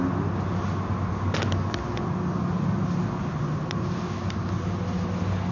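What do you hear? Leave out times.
Steady low drone of car wash machinery.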